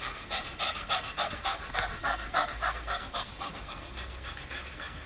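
Cat panting with its mouth open: faint, quick breaths in and out, about three a second.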